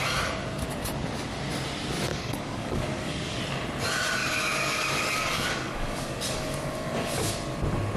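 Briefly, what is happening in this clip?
iRobot Braava Jet mopping robot running across a hard floor.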